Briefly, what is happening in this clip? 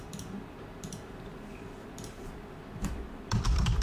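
Scattered clicks from a computer mouse and keyboard.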